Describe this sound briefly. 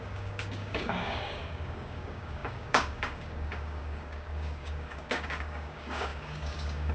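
Scattered clicks and knocks of Porsche 924 interior trim being pried and handled.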